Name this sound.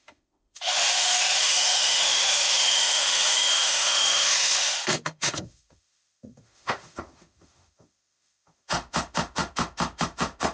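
hammer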